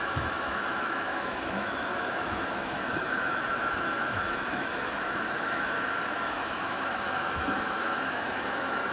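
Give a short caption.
Heat gun running steadily, a hiss of blown air with a faint whine, warming a freshly laid vinyl decal so it settles onto the door panel.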